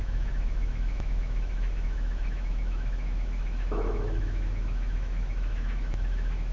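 A steady, low engine-like drone. About three and a half seconds in, a short burst of noise rises over it and fades within half a second.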